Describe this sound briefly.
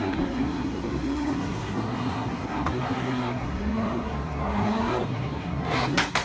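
Car engines revving hard, their pitch rising and falling again and again, as cars drift and skid on a street.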